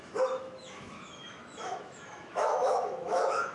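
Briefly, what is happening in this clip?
Shelter dogs barking on and off, with yips.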